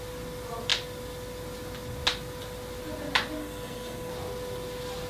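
A faint steady hum under three short, sharp ticks about a second apart.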